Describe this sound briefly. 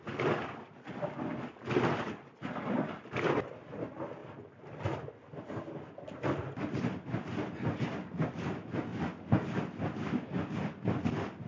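Liquid sloshing inside a goatskin butter churn as it is rocked and shaken to make butter.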